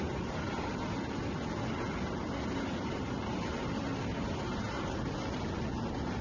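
Mustard-oil expeller presses running: a steady mechanical din with no breaks.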